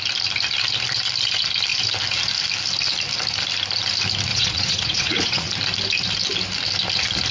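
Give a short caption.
Hot oil sizzling and crackling steadily in a frying pan as batter-coated large green chillies deep-fry in it.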